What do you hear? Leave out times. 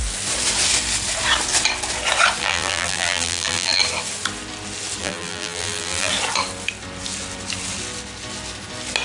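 Thick, wet masala marinade being scraped out of a bowl with a spoon and spread over raw chicken, with repeated sharp taps and scrapes of the spoon.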